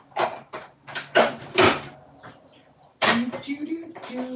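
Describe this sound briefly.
Kitchen clatter as coffee is being made: a string of knocks and clicks from cupboards, a mug and a coffee maker being handled.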